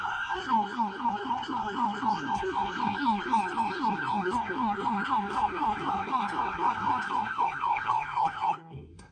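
Police car siren in a fast yelp: a short rising wind-up, then quick falling sweeps repeating about five times a second, cutting off abruptly near the end.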